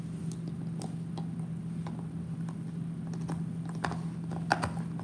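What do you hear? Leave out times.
Bernese mountain dog gnawing and chewing on a bone close to the microphone: scattered scraping and crunching clicks.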